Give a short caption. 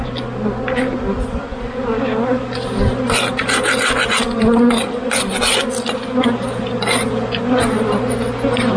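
Honeybees buzzing in a steady hum around a hive entrance during a robbing frenzy. Over the hum come irregular scrapes and knocks.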